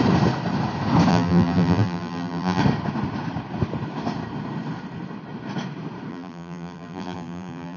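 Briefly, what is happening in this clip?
Container freight train's flatcars rolling past with a steady clickety-clack of wheels on the rails.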